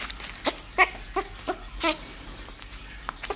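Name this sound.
puppy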